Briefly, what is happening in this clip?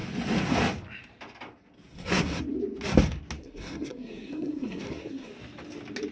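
Domestic pigeons cooing in a loft.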